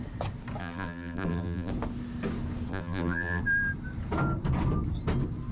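Freight elevator running, a steady hum and low rumble with scattered knocks and rattles from the loaded cart; the hum stops about three seconds in, and a short whistle, rising then held, comes at about the same time.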